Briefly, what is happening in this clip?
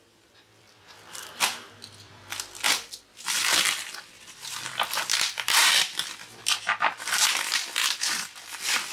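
Plastic wrapping and bubble wrap crinkling and being torn open by hand, in many irregular bursts.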